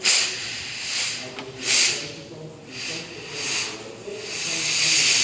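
Compressed air hissing from an air blow gun pressed to a port of a BMW diesel's oil-to-coolant heat exchanger, in several short blasts and then a longer, louder one near the end. The air is pressure-testing the cooler for a leak between its oil and coolant sides, at around 5 bar.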